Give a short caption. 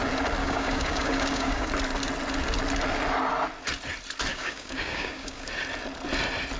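Mountain bike riding downhill over rock and dirt: heavy wind rush on the camera microphone, tyres and frame rattling over the rough trail, with a steady hum underneath.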